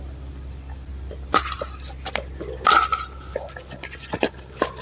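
Pickleball rally: sharp pops of paddles striking the hollow plastic ball, about a second or so apart, the loudest about three seconds in with a brief ring, with fainter pops from the far side of the net.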